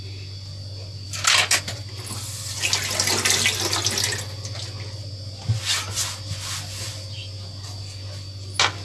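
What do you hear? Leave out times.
Light knocks and clatter of a plastic cutting board, plates and fruit slices being handled on a kitchen counter.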